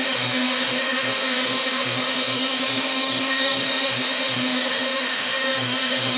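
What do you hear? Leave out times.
Electric meat grinder running steadily as it extrudes kibbeh mixture through its mincing plate.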